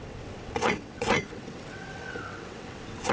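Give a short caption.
Large chef's knife chopping garlic cloves on a wooden cutting board: a few scattered cuts.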